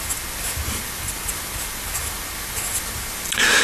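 Pencil lead scratching and tapping faintly on paper as handwriting is written, with a short, louder hiss near the end.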